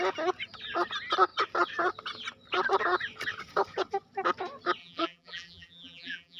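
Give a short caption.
Young Bangkok gamefowl clucking and calling as they peck grain from stone paving.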